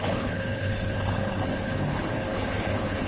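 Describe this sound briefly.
Steady low background hum, like a fan or air conditioning.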